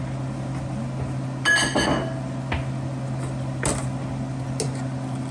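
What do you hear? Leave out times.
Wire-mesh skimmer clinking against a stainless saucepan a few times.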